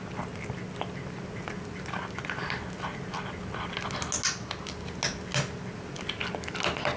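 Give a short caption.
A cat chewing raw chicken leg on the bone: irregular wet crunches and sharp cracks as its teeth work through bone and skin.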